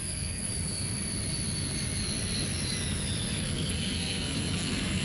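Jet engines of the Boeing 747 Shuttle Carrier Aircraft on final approach just before touchdown: a low rumble growing slowly louder, with thin whine tones falling in pitch.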